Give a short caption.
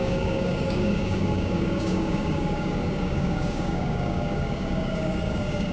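Dubai Metro train running on elevated track.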